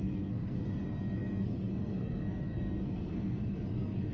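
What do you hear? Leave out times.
A Boeing 747-400's four turbofan engines spool up for takeoff, heard from inside the cabin.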